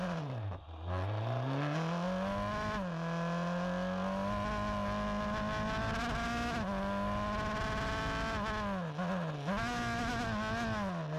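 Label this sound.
race car engine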